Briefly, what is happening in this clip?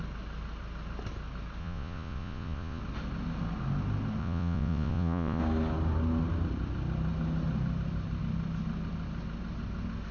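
Steady engine running in the background.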